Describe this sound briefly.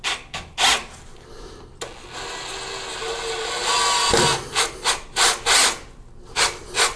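Ryobi cordless drill driving a screw through a brass shower slide-bar bracket into a wall anchor in a tiled wall. After scattered small handling clicks.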